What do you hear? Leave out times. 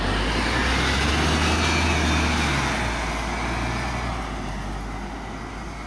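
Scania articulated city bus with a compressed-natural-gas engine and ZF Ecolife automatic gearbox pulling away from the stop.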